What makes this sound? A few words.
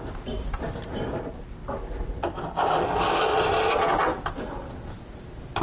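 scraping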